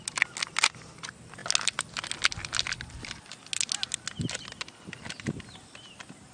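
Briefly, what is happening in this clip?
Small plastic sachet crinkling and tearing as it is bitten and pulled open: a run of sharp crackles in quick clusters.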